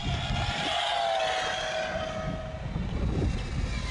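Redcat RC-MT10E 1/10-scale brushless electric monster truck at full throttle on a 3S LiPo: a high-pitched motor whine that swells about half a second in, then falls steeply in pitch near the end. Wind rumbles on the microphone throughout.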